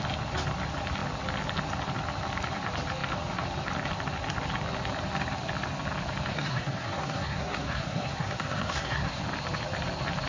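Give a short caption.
A pot of doenjang soup with wild chive and mugwort boiling hard: a steady hiss with many small bubbling pops.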